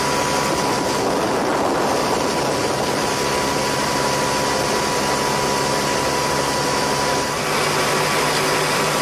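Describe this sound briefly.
Ground support equipment running beside a parked F-16: a steady machine hum with a high, constant whine.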